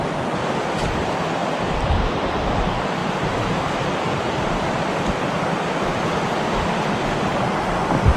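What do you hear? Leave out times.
Steady rush of river water running over rocks, with a few short low thumps on the microphone.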